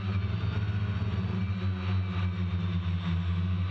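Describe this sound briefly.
Quadcopter drone's motors and propellers humming steadily and loudly as it descends.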